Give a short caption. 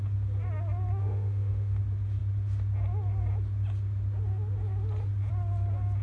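Newborn Labrador Retriever puppies squeaking and whining in short, wavering cries, about five in all, over a steady low hum.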